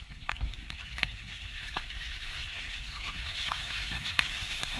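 Pickup truck's tyres rolling through wet mud and puddles: a steady hiss of water and splashing that grows a little louder, over a low engine rumble, with scattered ticks of mud or water hitting the body. It starts abruptly just after the start.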